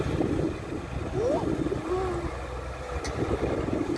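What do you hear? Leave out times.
Dump truck's diesel engine running steadily, a low rumble, while its bed is tipped up to dump a load of soil.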